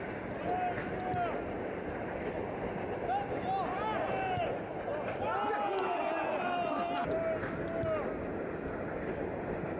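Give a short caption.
Players shouting short calls to each other across an outdoor football pitch during open play.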